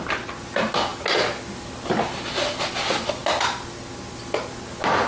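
Metal measuring cup scooping honey granules from a plastic container: about half a dozen sharp clinks and knocks of the cup against the container, with brief rustling scrapes of the granules, the loudest knock near the end.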